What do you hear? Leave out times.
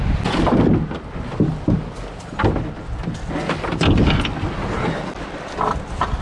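Wind buffeting the microphone, with irregular knocks, thumps and rustling as a canoe is hauled out and carried overhead over dry brush.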